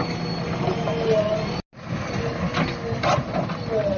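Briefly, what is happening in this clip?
JCB 3DX backhoe loader's diesel engine running under hydraulic load while the rear bucket digs into and lifts broken stone; the engine note dips and rises several times as the hydraulics work. Sharp knocks of rock against the steel bucket and rocks clattering on the pile.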